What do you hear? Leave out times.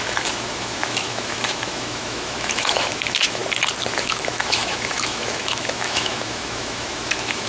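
French bulldog licking and smacking its lips, working cream cheese off its muzzle and whiskers.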